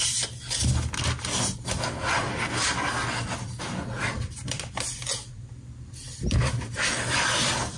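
Large plastic action figure being handled and posed by hand: its limbs and body rubbing and scraping with small clicks, and two louder knocks, about a second in and again about six and a half seconds in.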